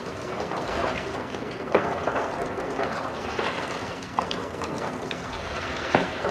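Tap water pouring into a plastic darkroom tray and splashing over a sheet of photographic paper, with short sloshes as gloved hands move the paper about in the rinse water.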